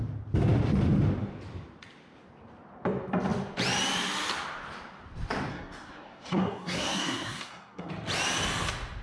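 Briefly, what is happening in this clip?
Heavy thumps as the carpeted subwoofer box is handled and turned over.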